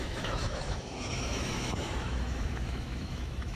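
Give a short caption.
Wind buffeting the microphone as a low rumble over a steady hiss of rain and wet pavement, while moving along a rain-soaked path.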